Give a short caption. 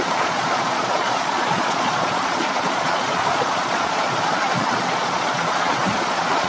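Mountain river running in a steady, even rush of water, mostly hiss with little deep rumble.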